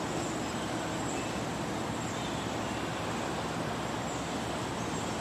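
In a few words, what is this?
outdoor ambience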